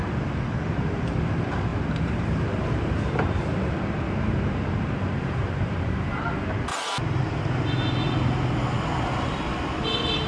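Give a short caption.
Steady road traffic noise, a dense rumble of passing vehicle engines.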